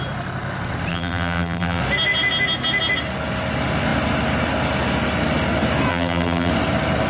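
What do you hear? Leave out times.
Diesel tractor engine running under load as the tractor works through deep, sticky mud.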